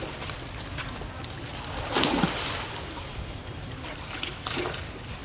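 Water sloshing and splashing as a monkey swims, with a louder splash about two seconds in and smaller ones near the start and about four and a half seconds in.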